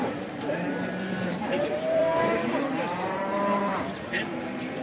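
Cattle mooing: several long calls at different pitches, overlapping one another.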